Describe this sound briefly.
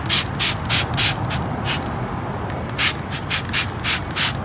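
Hand trigger spray bottle squirting cleaner onto an alloy wheel.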